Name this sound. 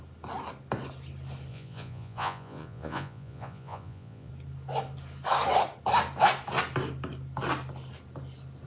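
spatula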